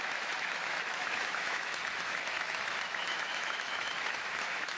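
A large arena crowd applauding steadily, a dense patter of many hands clapping. A thin high tone sounds for about a second, three seconds in.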